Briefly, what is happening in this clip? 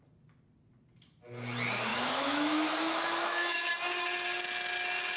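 Electric power tool cutting a right-hand cope in wooden base shoe moulding.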